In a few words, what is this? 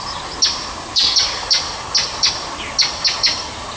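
bird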